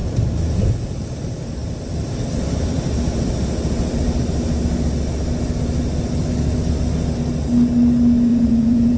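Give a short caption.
Scania DC09 five-cylinder diesel engine running with a steady, deep rumble.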